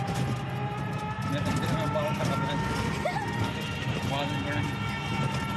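Engine running and road noise of a moving passenger vehicle, heard from inside its canvas-roofed cabin: a steady low hum with a constant higher whine over it.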